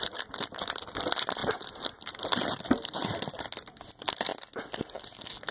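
Foil wrapper of a Yu-Gi-Oh! Mega Pack booster crinkling and crackling as it is handled and torn open by hand, a dense irregular run of crackles with one sharper crack about four seconds in.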